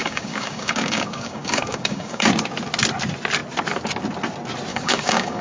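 Plastic door moisture barrier crinkling and crackling as it is peeled by hand off sticky adhesive, with a sharp click about two and a half seconds in and a few more clicks near the end.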